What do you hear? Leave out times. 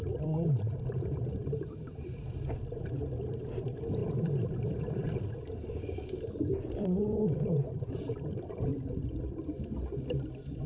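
Muffled underwater sound, as picked up by a camera in a dive housing.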